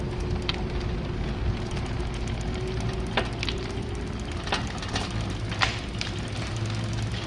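Fat-tire electric bike rolling slowly on concrete: a steady low rumble with a faint steady hum, and a few scattered sharp clicks and rattles from the bike.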